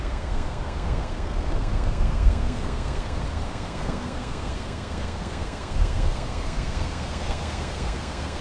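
Steady outdoor ambient noise: an even rushing sound with a low rumble underneath, and a faint click near the end.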